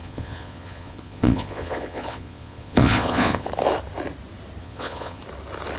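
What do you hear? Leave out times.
Close handling noise from a doll having its long hair brushed by hand.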